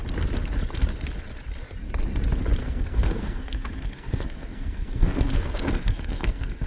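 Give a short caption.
Ride noise from a Knolly Fugitive mountain bike descending rocky singletrack: tyres rolling over rock and dirt, with the frame and chain rattling and knocking over bumps, under a constant low rumble of wind on the microphone.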